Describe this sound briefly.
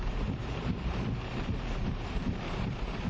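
Heavy rain and strong wind in a downpour.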